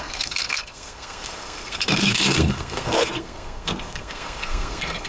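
Light metal clicks and a scraping rattle as the aluminium frame and steel blade of a Sven folding saw are handled and fitted together, the loudest scrape about two seconds in.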